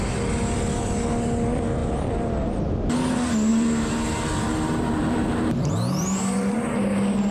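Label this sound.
jet ski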